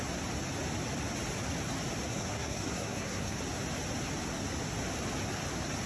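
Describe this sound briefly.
Fast-flowing mountain river rushing steadily over its bed, a constant even roar of water with no breaks.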